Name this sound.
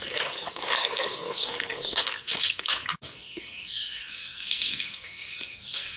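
water splashing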